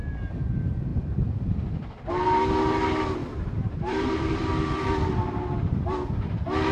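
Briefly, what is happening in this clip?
Southern Pacific 4449's steam chime whistle sounding a chord of several notes in two long blasts, a short one and a long one, the grade-crossing signal. Underneath runs the rumble of the moving train, with wind on the microphone.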